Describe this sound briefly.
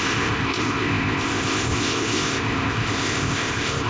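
Airbrush spraying in about three short hissing bursts as the trigger is pressed and released.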